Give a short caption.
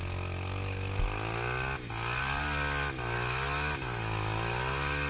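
Kawasaki KLX 150BF dirt bike's single-cylinder four-stroke engine revving up and down in repeated surges, the throttle worked in bursts on a steep, muddy, rutted climb.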